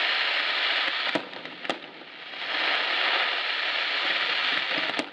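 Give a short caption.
Fireworks display.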